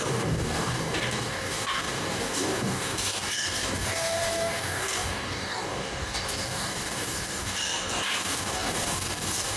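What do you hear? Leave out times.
Steel tubes clanking and clinking in a hand-lever tube-bending jig as bicycle handlebar tubes are bent and handled, with irregular metallic knocks, some of them ringing briefly.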